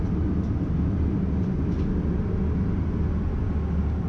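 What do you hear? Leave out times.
Steady low rumble of an Airbus A320's passenger cabin in flight: engine and airflow noise.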